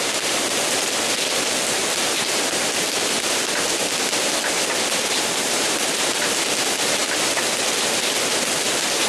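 Heavy rain pouring down: a steady hiss of downpour dotted with many sharp taps of individual drops striking close by.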